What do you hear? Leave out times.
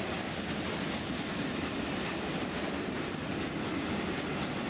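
Freight train of tank wagons rolling past at close range: a loud, steady rumble and clatter of steel wheels on the rails.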